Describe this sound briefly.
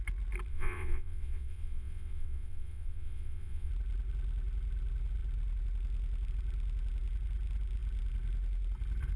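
Can-Am Renegade ATV engine running as the quad rides a gravel trail.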